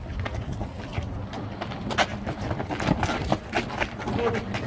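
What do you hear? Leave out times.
Ball kicks and running footsteps of a football kickabout on an asphalt court: scattered short taps and scuffs.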